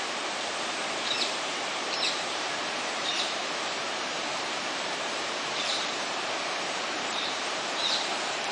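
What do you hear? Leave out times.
Steady rush of the flooded Kaveri River's brown water flowing past the riverbank, with birds calling over it in short high chirps.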